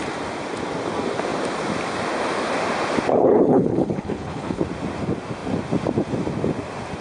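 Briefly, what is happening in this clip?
Ocean surf on a sandy beach: a steady rush of breaking waves, with wind on the microphone.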